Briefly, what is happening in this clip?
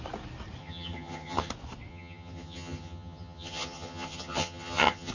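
Unboxing noise.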